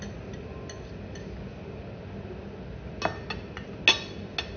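Stainless knife and fork clinking and scraping on a ceramic dinner plate while cutting food: light taps at first, then a quick run of about six sharper clinks in the second half.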